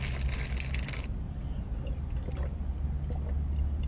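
A paper burger wrapper crinkling for about the first second as it is squeezed around the burger. After that, a few faint clicks over a low, steady rumble.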